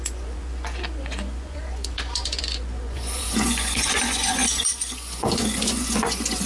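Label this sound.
water tap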